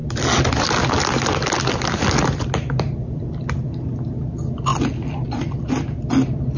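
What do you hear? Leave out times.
A person chewing crunchy Flamin' Hot corn snacks close to the microphone.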